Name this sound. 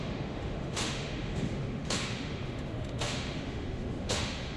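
marching footsteps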